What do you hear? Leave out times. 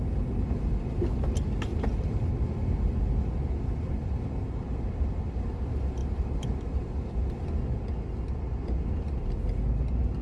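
Steady engine and tyre rumble from a vehicle cruising on a motorway.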